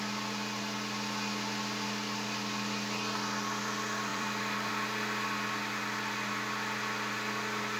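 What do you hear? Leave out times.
Walita Master Pro blender motor running steadily at its top speed, blending a batter of whole jabuticabas, oil, eggs and sugar.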